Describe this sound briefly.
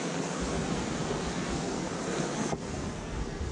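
Steady rush of sea water churning along the cruise ship's side.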